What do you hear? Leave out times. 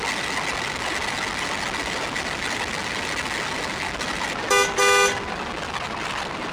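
An RC buggy running on asphalt, heard from its onboard camera as a steady rush of motor and tyre noise with a thin whine.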